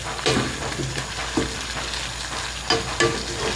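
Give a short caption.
A spatula stirring chicken livers, gizzards and chunks of potato and carrot in adobo sauce in a coated wok. The food sizzles low and steady, with irregular sharp knocks and scrapes as the spatula hits the pan.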